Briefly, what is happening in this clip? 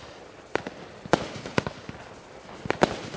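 Sky Painter Big Foot 500-gram, 20-shot cake firework going off.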